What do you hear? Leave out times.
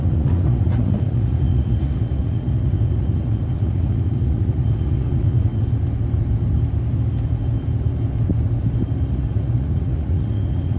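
Diesel engine of a GE AC45CCTE (GEVO) locomotive running with a steady low rumble.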